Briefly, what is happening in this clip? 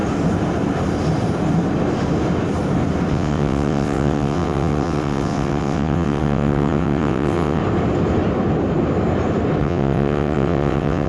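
Ezh3 (81-710) metro car running through a tunnel, heard from inside the car: a loud, steady rumble of wheels and running gear on the rails.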